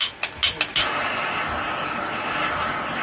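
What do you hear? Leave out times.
Handheld gas torch.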